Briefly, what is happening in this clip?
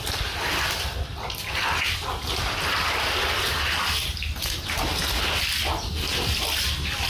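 Shallow floodwater on a house floor splashing and sloshing in irregular surges as barefoot people wade through it and stir it. A steady low rumble runs underneath.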